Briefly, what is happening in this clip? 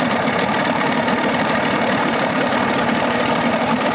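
Evinrude 25 hp outboard motor, cowling off, running steadily. It has been restarted with its thermostat refitted and the water cover back on under a new gasket, and is being run to check for leaks.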